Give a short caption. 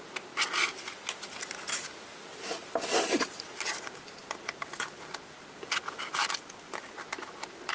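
Hard plastic pieces of a Twist Ball puzzle being handled and fitted together: irregular sharp clicks and snaps, with short stretches of plastic scraping on plastic.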